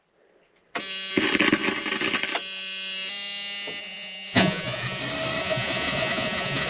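A 1984 Ford F-150's dash warning buzzer starts about a second in, a steady buzz as the key is switched on. Just past halfway, the starter begins cranking the 302 V8 over without it catching, with the buzzer still sounding.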